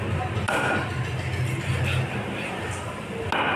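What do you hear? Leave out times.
Three heavy chops of a cleaver through pieces of grey emperor fish onto a wooden block.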